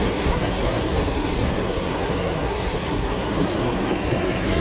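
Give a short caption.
Steady rush of canal water pouring through a check gate, with wind buffeting the microphone.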